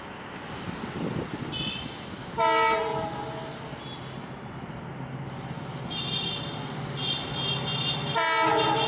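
Indian Railways WDP4D diesel locomotive approaching, its engine drone growing louder. It gives two short horn blasts, about three seconds in and again near the end.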